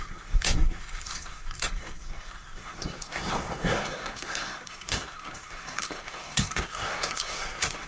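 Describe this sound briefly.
Wet mud being handled, slapped and pressed by hand onto the rim of a mud-built hearth.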